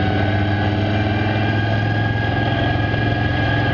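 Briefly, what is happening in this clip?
Late model stock car's V8 engine heard from inside the cockpit, holding a steady low speed.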